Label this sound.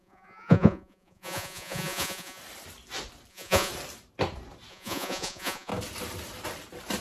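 cat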